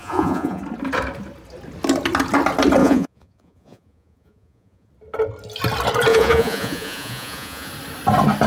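Toilet flushing, water rushing through a tank fitted with a new flapper, heard in two separate stretches of a few seconds each that cut off suddenly.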